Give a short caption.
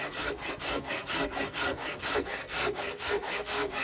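A coarse mesh rasp scraping wood in rapid back-and-forth strokes, carving the arm and belly contour of a guitar body.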